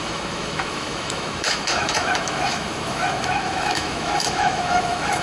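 Small sharp metal clicks of a screwdriver working on the laptop's screen-hinge screws: two close together a couple of seconds in and another past the middle. A faint wavering whine sounds in the background between about three and five seconds in.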